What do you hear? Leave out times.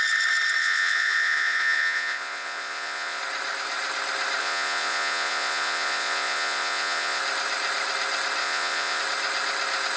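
Oil film strength test machine running under load: its electric motor turns a steel ring against a test sample in hot engine oil, with a steady high-pitched squeal.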